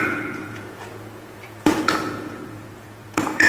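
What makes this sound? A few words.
taps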